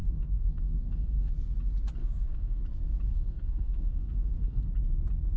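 Steady low rumble of a moving motorbike: engine, road and wind noise on the riding camera's microphone.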